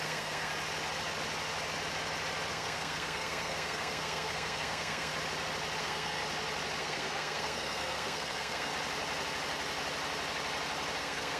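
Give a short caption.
Large band sawmill running and ripping a big timber lengthwise: a steady, loud mix of blade cutting noise and machine hum.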